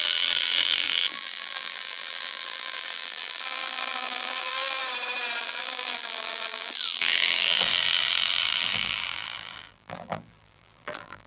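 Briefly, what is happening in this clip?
Angle grinder with a thin cutoff wheel cutting through a steel pickup-bed bolt head.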